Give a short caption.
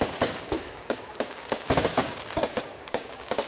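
Aerial display fireworks going off in quick succession.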